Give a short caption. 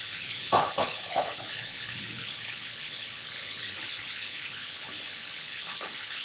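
Oil sizzling steadily around a whole fermented tilapia deep-frying in a pan, a constant bubbling hiss.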